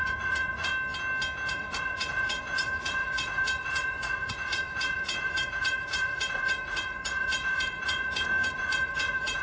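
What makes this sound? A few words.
crossing bell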